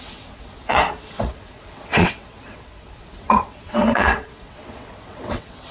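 Glass candle jars and a wooden candle lid knocking and clinking as they are handled, picked up and set down: about six short, irregularly spaced knocks.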